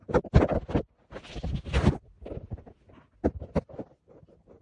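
Scratchy rubbing and rustling handling noise right at the phone's microphone as it is gripped and adjusted, in a string of separate rubs, loudest in the first two seconds.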